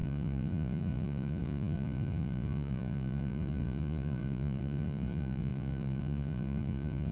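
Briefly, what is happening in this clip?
Steady cabin noise of a Boeing 737-800 descending on approach, heard from a seat over the wing: a deep, even rumble of its CFM56-7B engines and rushing air, with a thin steady whine above it.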